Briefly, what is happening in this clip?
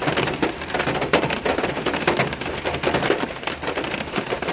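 Autumn rain falling on a car's roof and windows, heard from inside the car: a dense, steady patter of many small drop impacts.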